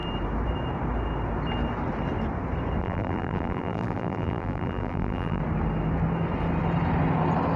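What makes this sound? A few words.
car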